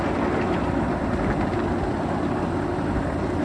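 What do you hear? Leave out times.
Model trains running on a layout: a steady running noise of wheels on track, with a few short clicks.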